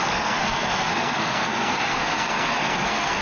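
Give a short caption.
Shallow stream water rushing steadily over a low cascade of rocks.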